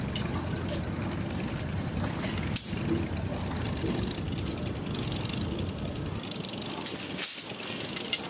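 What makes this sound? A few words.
rebar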